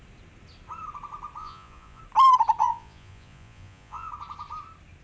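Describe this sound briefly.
Local zebra dove (perkutut) singing.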